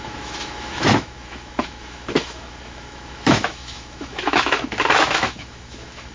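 Cardboard boxes being handled and set down on wooden attic floorboards: several sharp thuds, the loudest about three seconds in, then about a second of scraping and rustling.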